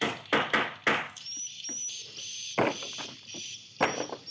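Hammer blows on timber formwork, a quick run of knocks about three a second, then two more single knocks. From about one and a half seconds in, a short high chirp repeats about twice a second.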